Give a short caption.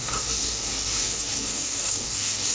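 Pointed gourd (potol) halves sizzling in shallow soybean oil in a pan, a steady frying hiss, with a few light scrapes and taps of a metal spatula as the pieces are turned over.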